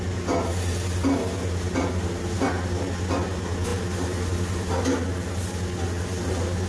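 Kitchen handling sounds at an aluminium cooking pot: a series of short knocks and clinks, one roughly every half to one second, over a steady low hum.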